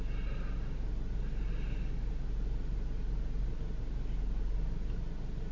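Steady low rumble inside a parked car's cabin, with two faint, brief higher tones about a half and one and a half seconds in.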